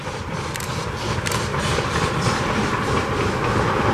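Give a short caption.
Ferrovie della Calabria steam locomotive FCL 353, a narrow-gauge engine, running past with two coaches under heavy smoke, steadily growing louder. Scattered clicks from the wheels on the rails come through the steady sound.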